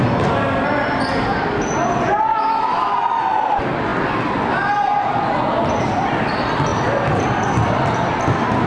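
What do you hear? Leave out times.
Basketball game on a hardwood gym floor: the ball bouncing and short high-pitched sneaker squeaks, over steady crowd chatter and shouts that echo in the large gym.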